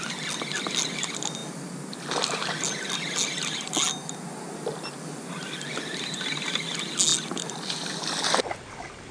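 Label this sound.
water splashing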